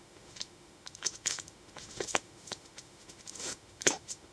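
Plastic shrink wrap on a DVD case being picked at and torn open with a small plastic tool, crackling in short, irregular bursts, with a sharper snap about four seconds in.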